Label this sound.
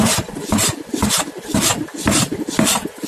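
knife chopping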